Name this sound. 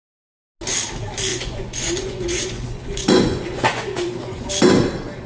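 ratchet wrench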